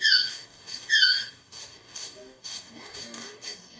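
Short, high squeaks, each falling in pitch, twice in the first second and a half, then fainter. Between them come short hisses of an aerosol spray-paint can being tapped over the stencil.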